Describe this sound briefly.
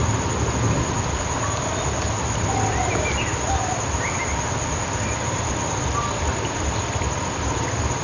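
A steady, high-pitched chorus of trilling insects, with faint, scattered bird chirps.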